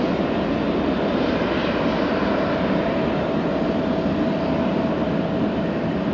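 Airbus A319-114's twin CFM56 turbofan engines running at low taxi thrust: a steady rumble with a thin, steady whine over it.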